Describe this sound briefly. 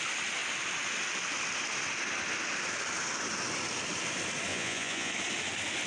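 Stream water rushing over bare rock slabs at the head of a waterfall.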